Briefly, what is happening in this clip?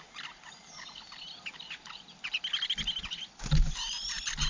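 Leiothrix nestlings begging in the nest, a dense continuous chatter of rapid high chirps.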